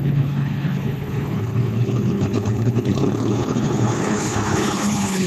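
A car's engine running on a race track, with a hiss that grows from about four seconds in as a blue car approaches down the straight and passes.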